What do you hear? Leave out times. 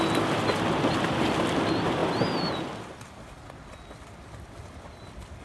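Loud, steady rushing noise of river water by a low dam spillway.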